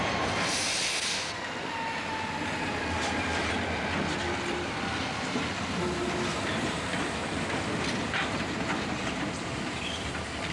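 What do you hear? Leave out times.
Denver & Rio Grande Western diesel freight locomotives and cars passing close by.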